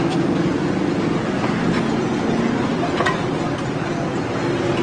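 A motor vehicle engine running steadily close by, a low even hum, with a few light clinks of a steel serving spoon against a plate.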